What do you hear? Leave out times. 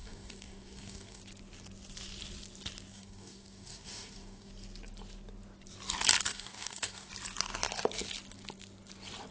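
Close-miked crunching and chewing of crispy fried chicken.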